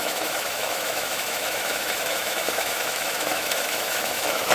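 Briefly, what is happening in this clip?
Soft rustling of leafy greens handled by hand.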